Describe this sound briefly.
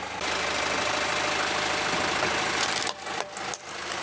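A car's tyre rolling over plastic toys and crushing them.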